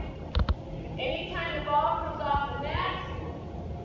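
A person talking in a large gym, with two sharp clicks in quick succession about half a second in.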